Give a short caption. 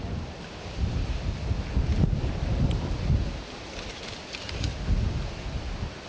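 Gusts of wind buffeting the microphone in uneven low rumbles.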